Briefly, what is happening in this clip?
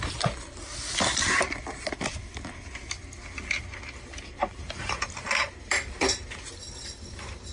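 Scattered clicks and knocks of plastic LEGO bricks being handled.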